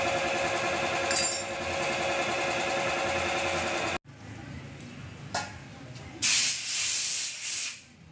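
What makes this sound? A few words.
machine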